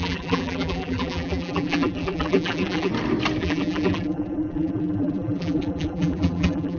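A metal utensil stirring coconut milk in a plastic bowl, rapid clicking and scraping against the bowl's sides. The clicks thin out to a few scattered taps about four and a half seconds in, over a faint steady hum.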